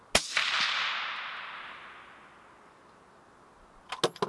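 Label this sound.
rifle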